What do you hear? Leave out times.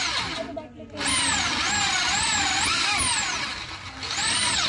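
Corded electric drill spinning a steel wire inside a motorcycle exhaust header pipe to scour out carbon.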